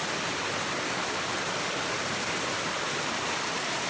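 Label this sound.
stream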